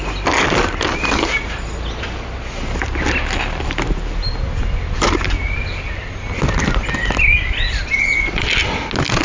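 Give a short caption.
Handling noise from a rock being turned in the hand right at the microphone: a handful of short knocks and rubs.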